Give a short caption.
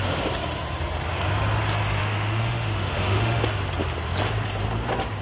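Lifted Jeep pickup's engine running at low revs, its note rising and falling gently as the truck crawls over river rocks. A few sharp knocks come from stones under the tyres.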